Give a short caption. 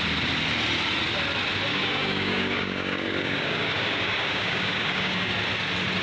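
Third-generation Honda CR-V engine idling steadily with the hood open, while the cooling system is bled of air through a funnel on the newly replaced radiator.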